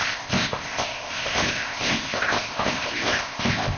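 Irregular clicks and taps of small die-cast Hot Wheels cars being handled against the plastic track, several a second.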